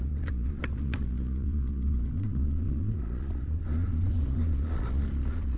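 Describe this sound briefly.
Suzuki motocross bike's engine idling steadily.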